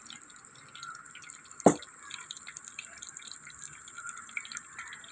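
Mustard seeds faintly sizzling and popping in hot coconut oil in an earthenware pot: scattered small ticks, with one sharper click about one and a half seconds in.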